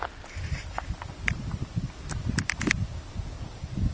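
Uneven low rumble on a handheld camera's microphone, with a few sharp clicks between about one and a half and three seconds in.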